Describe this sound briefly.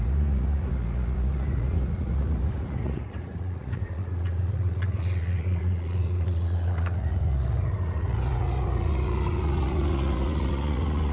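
Jeep Cherokee XJ's 4.0 straight-six engine running as the Jeep drives off.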